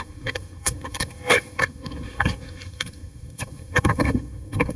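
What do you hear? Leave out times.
Wires being handled and worked into the terminals of a metal meter base: irregular rustling with scattered sharp metallic clicks and knocks.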